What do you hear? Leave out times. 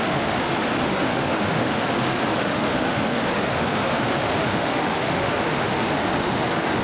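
A small waterfall and rapids, white water rushing steadily over and between boulders into a pool.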